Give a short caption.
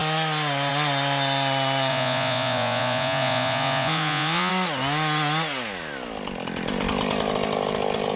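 Two-stroke gas chainsaw cutting into a yellow pine trunk at full throttle.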